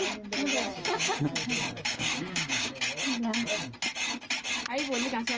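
Hand file rasping along the edge of a steel sickle blade in rapid, even back-and-forth strokes, sharpening it.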